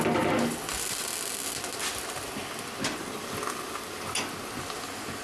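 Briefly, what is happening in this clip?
Sausages and an egg frying under a glass lid in a pan on a gas burner: a steady sizzling hiss.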